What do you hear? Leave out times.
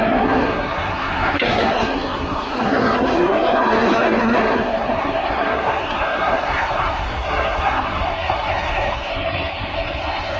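Motorway traffic passing steadily, lorries swelling and fading, with wind buffeting the microphone.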